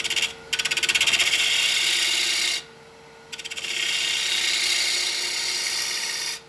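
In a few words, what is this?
wood lathe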